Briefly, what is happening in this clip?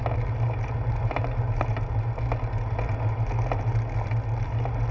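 Bicycle rolling along a wet street, picked up by a handlebar-mounted GoPro Hero 4: a steady low rumble of road vibration and wind, with frequent small knocks and rattles as the tyres run over a brick road surface.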